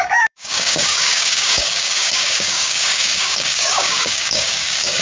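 Bitter gourd and potato strips sizzling in mustard oil in a metal karai, with a metal spatula stirring and scraping that clicks against the pan every half second or so. A short pitched call sounds at the very start, just before a sudden break.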